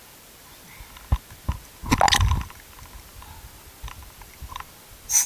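A few muffled knocks and scrapes of handling against a waterproof camera housing, with a louder cluster of them about halfway through and a short sharp one near the end.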